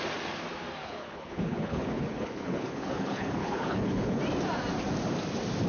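Loud rolling thunder from a close lightning strike, easing and then swelling again about a second in, with rain falling.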